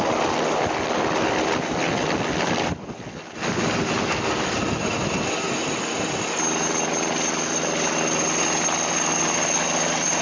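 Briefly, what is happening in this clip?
Military helicopters' turbine engines and rotors running, in several segments that change abruptly.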